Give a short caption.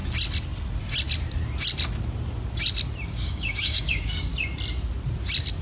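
Yellow-vented bulbul nestling begging for food: short, high chirps repeated in quick runs, over and over.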